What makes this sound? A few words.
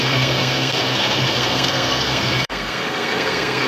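dog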